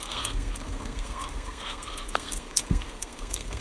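Small screwdriver backing out the case screws of a Savox 1258TG RC servo: faint scattered clicks and scrapes of metal on screw and plastic, with a sharper click and a soft thump near three seconds in.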